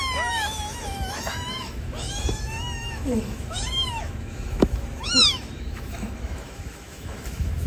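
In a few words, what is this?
kitten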